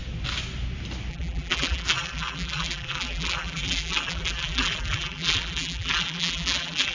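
Hand-twisted salt grinder crunching Himalayan pink salt crystals in quick, regular grinding strokes. The strokes are sparse at first, then come faster and louder, about four a second, from about one and a half seconds in. The grinder gives little salt, so it is turned for a long time.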